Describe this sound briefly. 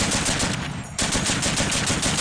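U.S. Ordnance M2HB-QCB .50 BMG heavy machine gun firing full-auto in about ten long bursts with only brief pauses between them, each burst a steady rhythm of loud shots.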